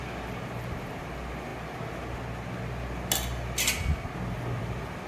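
Perforated stainless steel spatula clinking twice against a steel plate and pan about three seconds in, half a second apart, while scooping soft kesari onto the plate. A low steady hum runs underneath.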